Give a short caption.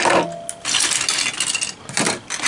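Loose plastic LEGO bricks clattering and rattling as a hand rummages through a zip bag of them and pulls pieces out onto a table.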